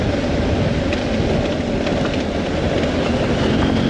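BMW F800GS parallel-twin engine running steadily on the move, with a light clattering rattle.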